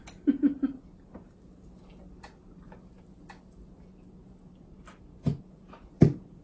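Small clicks and soft knocks of a paper cup and hands on a cloth-covered table while a drink is tasted, with two louder knocks about a second apart near the end.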